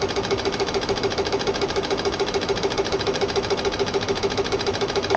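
Relay driven by a flip-flop at a 50% duty cycle, clicking on and off in a fast, even rhythm of several clicks a second as it switches pulses through the capacitor-bank charging circuit.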